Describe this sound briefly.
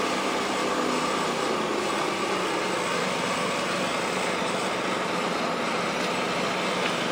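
Walk-behind concrete laser screed's engine running steadily as the machine screeds wet concrete.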